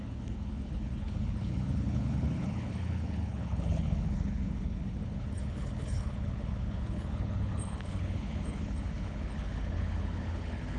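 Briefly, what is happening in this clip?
Sports-car engines pulling away through town traffic. First a McLaren's engine climbs steadily in pitch as it accelerates. After a sudden drop to general traffic, more engine notes rise and fall with gear changes.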